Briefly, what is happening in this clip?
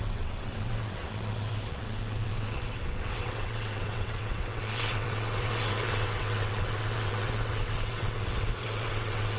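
Big farm tractor engine running steadily under load while pulling a plow.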